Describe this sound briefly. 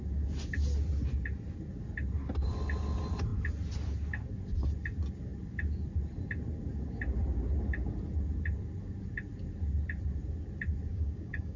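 Tesla's turn-signal indicator ticking steadily inside the cabin while the car waits to turn left, over a low cabin hum.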